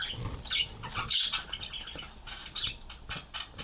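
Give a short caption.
Eastern gray squirrel scrabbling and burrowing in a terry towel in a cardboard box, drying itself off after a bath.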